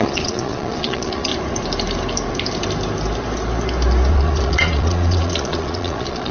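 Butter and Japanese mayonnaise sizzling in a nonstick frying pan as they melt, stirred with a silicone spatula that knocks against the pan a few times.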